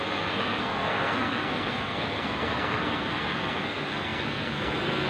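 Aquarium aeration: a steady rushing hiss of air bubbles rising through the tank water, with a low steady hum beneath.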